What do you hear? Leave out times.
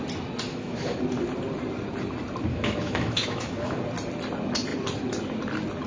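Close-miked eating sounds: two people chewing and biting into luchi dipped in potato curry, with many irregular wet mouth clicks and smacks. Underneath runs a faint steady hum.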